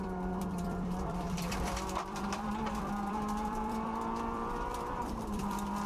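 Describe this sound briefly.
Peugeot 106 N2 rally car's engine heard from inside the cabin, held at high revs on a special stage and dipping briefly for gear changes several times. Bursts of rushing road noise come and go over it.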